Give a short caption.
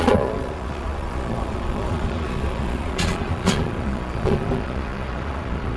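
Stainless steel meter box door being handled and shut.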